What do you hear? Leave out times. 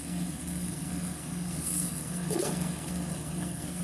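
Tomato-and-onion stew sauce sizzling in a frying pan while a silicone spatula stirs it, with scattered clicks and scrapes against the pan.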